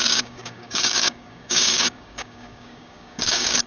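Electric arc welding: four short tack welds, each a burst of crackling under half a second long, spaced about a second apart with a longer gap before the last.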